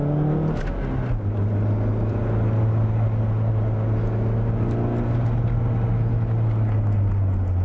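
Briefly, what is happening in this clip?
Car engine running while driving, heard from inside the cabin.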